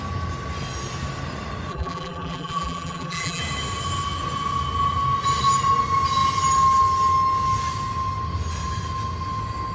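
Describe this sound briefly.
Double-stack intermodal freight cars rolling past with a steady low rumble and squealing wheels.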